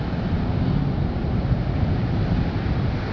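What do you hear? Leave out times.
Ocean surf breaking and washing up onto a sandy beach, with wind.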